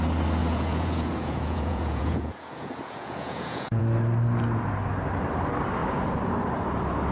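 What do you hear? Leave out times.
Semi trucks driving past, diesel engines and tyres making a steady rushing noise.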